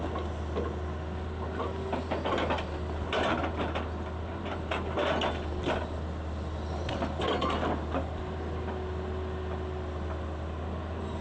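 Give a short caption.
Hydraulic rock breaker on a Tata Hitachi excavator hammering rapidly against rock.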